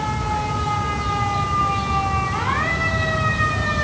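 An emergency-vehicle siren wailing: its pitch slides slowly down, sweeps back up about two and a half seconds in, then slides slowly down again, over a low rumble.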